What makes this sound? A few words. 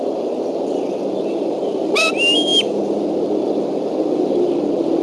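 eagle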